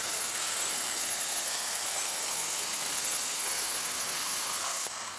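Hypertherm MaxPro200 plasma torch cutting steel plate on a CNC water table: a loud steady hiss with a thin high-pitched tone. A little after four and a half seconds in, the tone stops and the hiss drops to a quieter level.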